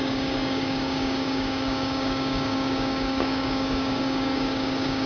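A steady electrical hum, one low tone with fainter evenly spaced higher tones over a light hiss, that cuts off suddenly near the end.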